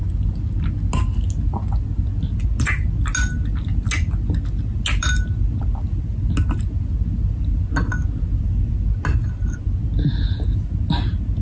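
Chewing of soft kiwi fruit: about a dozen scattered wet mouth clicks over a faint steady hum, with a couple of light clinks of a metal fork against a glass bowl.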